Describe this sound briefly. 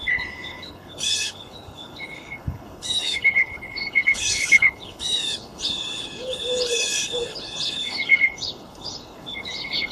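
Songbirds chirping and singing without a break, a dense run of short, quick notes.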